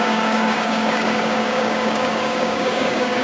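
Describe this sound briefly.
Proboat Shockwave 26 radio-controlled boat running flat out, its small electric motor giving a steady, high whine over the hiss of the hull through the water.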